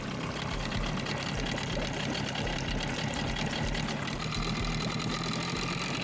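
Brand-new Mercury ME9.9MH Light outboard (a Tohatsu 9.8, 169 cc two-stroke twin) idling steadily with a fast, even pulsing, running at idle in the first stage of its break-in. A thin higher tone joins a little after halfway.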